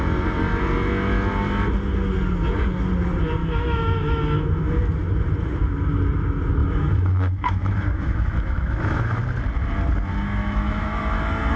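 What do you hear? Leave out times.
Mini Cooper S race car's four-cylinder engine at racing speed, heard inside the cabin, its pitch climbing and dropping back several times through gear changes.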